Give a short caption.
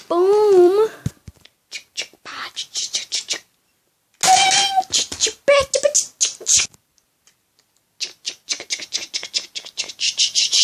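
Nerf AccuStrike Sharpfire dart blaster being handled, loaded and fired: plastic clicks and clacks from pulling a dart from the stock's dart storage, loading and priming, and a few sharp loud snaps.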